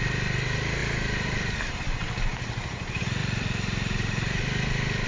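Motorcycle engine running steadily at low revs, with a steady high-pitched hiss over it.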